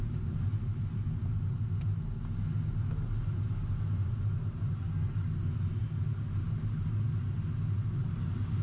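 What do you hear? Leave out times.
Steady, loud low rumble of airflow rushing around the closed canopy of an LS-4 sailplane in flight, heard from inside the cockpit.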